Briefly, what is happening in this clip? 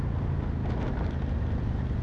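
Motorcycle engine running steadily while riding along at a constant pace, with road and wind noise. A brief louder rush of noise comes late on.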